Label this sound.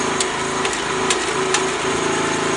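branch shredder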